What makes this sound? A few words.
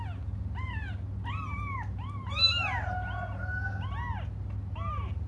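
kitten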